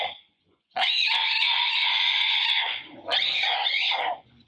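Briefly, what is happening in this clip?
Female long-tailed macaque screaming in fear at a big male trying to take her mango: a series of loud, high-pitched screams in about six bouts.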